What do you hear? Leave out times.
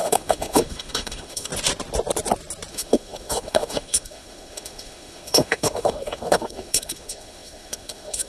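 Pliers nibbling the edges of white sheet-glass strips: irregular sharp clicks and small cracks of glass chipping off.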